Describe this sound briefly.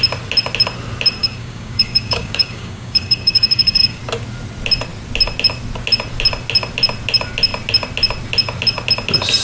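Hobby RC transmitter running ER9X firmware, its menu buttons clicking and beeping with each press.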